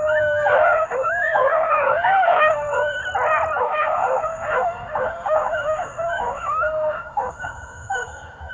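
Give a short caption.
A pack of beagles baying on a rabbit's trail, several hounds voicing over one another.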